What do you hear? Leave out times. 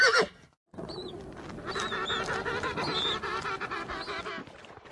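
Several animal sounds in turn.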